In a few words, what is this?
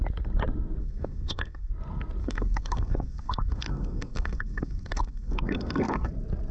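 water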